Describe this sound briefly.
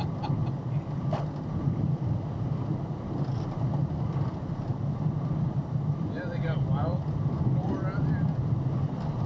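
Steady low drone of engine and road noise inside a truck cab at highway speed, with faint speech now and then.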